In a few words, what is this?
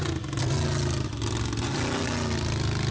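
truck engine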